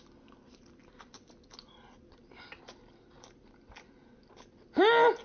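Close-up chewing of food, with many small wet mouth clicks. About four and a half seconds in, a short, loud vocal sound with a pitch that rises then falls briefly interrupts the chewing.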